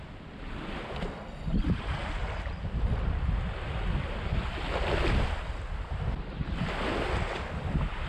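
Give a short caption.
Wind buffeting the microphone over small waves washing onto a sandy beach, the hiss of the wash swelling and fading several times.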